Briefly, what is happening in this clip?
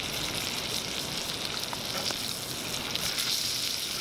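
Bluegill fillets sizzling in butter in a small cast-iron skillet over a wood fire: a steady frying hiss, with the odd scrape and click as a fillet knife moves the fish in the pan.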